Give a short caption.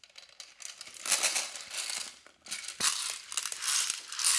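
Small hard beads and sprinkles rattling and clinking as they are handled and tipped out of small plastic toy containers. Two short bursts of clicks come first.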